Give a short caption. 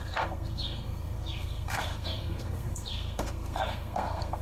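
Scattered clicks, knocks and scrapes of a metal fork against an aluminium foil tray and a wooden cutting board as a baked loaf is lifted out, with birds chirping repeatedly.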